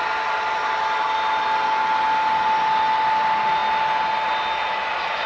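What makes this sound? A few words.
model train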